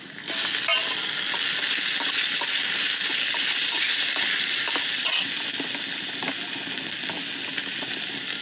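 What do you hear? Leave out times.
Chicken pieces frying in a wok over a wood fire, a metal ladle stirring and scraping against the pan with a light sizzle.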